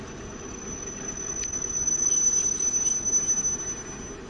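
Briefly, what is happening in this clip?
ER2R electric multiple unit slowing into a platform stop: a steady rumble of wheels and running gear, heard through an open window, easing off as it brakes.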